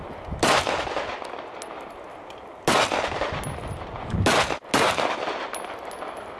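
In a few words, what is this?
pistol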